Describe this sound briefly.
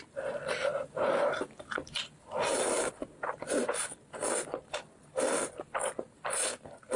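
Close-miked slurping of noodles from a bowl of spicy broth.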